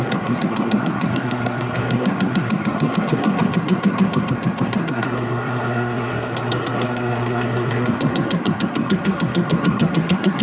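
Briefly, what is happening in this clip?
Metal lathe running while a carbide insert turns down a fully hardened steel R-8 holder.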